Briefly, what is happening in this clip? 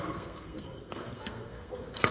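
Badminton rally on a wooden sports-hall court.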